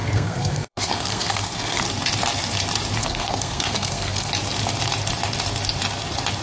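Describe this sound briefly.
Egg-battered gimbap slices frying in hot oil in a stainless steel pot.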